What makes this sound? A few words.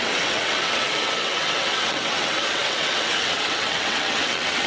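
CNC drilling machine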